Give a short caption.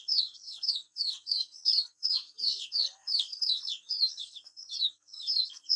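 Ducklings and chicks peeping continuously.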